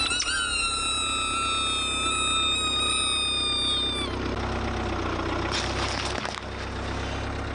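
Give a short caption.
A car's engine hums at low revs while a tyre rolls over objects on asphalt.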